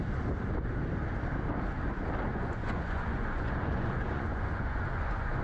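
Steady wind rushing over the microphone of a camera on a racing bicycle moving at speed, a loud even rumble with no breaks.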